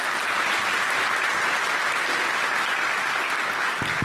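Audience applauding: many hands clapping in a steady, dense applause.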